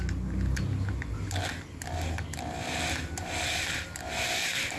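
Resistance wire being wound into a coil on a metal rod: rubbing and scraping with scattered clicks, and a faint whine that comes and goes in short spurts.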